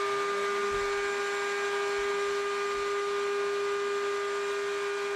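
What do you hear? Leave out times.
Router in a benchtop router table, fitted with a quarter-round bit, spinning up with a rising whine. It runs steadily while a strip of wood is fed past the bit to round its edge.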